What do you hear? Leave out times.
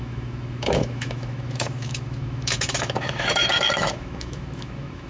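Small metal hand tools handled on a workbench.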